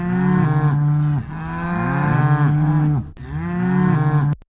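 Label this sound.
cow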